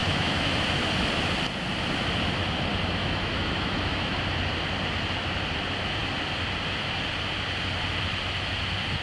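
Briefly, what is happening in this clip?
Ocean surf breaking and washing up the beach as a steady rushing of white water.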